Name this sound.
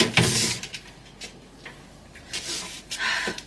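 door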